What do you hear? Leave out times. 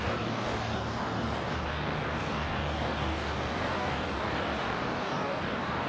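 Steady city traffic and road noise: car engine hum and tyre noise, with a low engine drone that shifts in pitch now and then.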